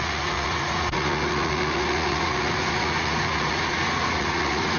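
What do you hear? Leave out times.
Wheeled forestry mulcher's diesel engine running steadily under load, with a steady high whine over the drone as the front mulching head works through brush.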